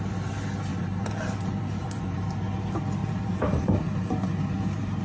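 Steady low hum of kitchen background noise, with a few short knocks close together about three and a half to four seconds in.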